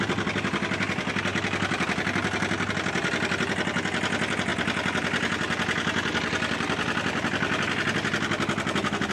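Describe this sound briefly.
John Deere two-cylinder tractor engine working hard under full load as it pulls a weight-transfer sled, its exhaust a fast steady beat.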